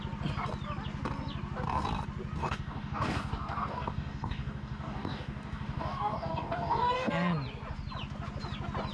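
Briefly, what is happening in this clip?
Chickens clucking and calling in a coop, many short calls overlapping all the way through, over a steady low hum.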